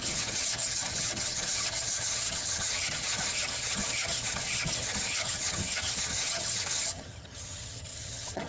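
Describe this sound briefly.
Hand sanding of a car's fender with a sanding block and P320 abrasive paper: fast back-and-forth scratchy strokes taking off the remaining orange peel before painting.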